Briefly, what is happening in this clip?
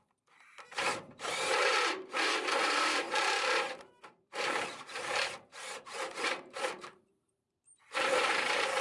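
DeWalt cordless drill turning a step bit through a powder-coated metal bumper, opening a pre-drilled pilot hole out to about 1 1/8 inch.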